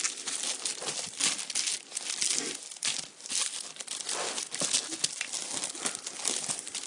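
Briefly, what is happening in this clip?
Crinkly plastic toy packaging being handled and pulled open, a dense run of crackles for most of the stretch.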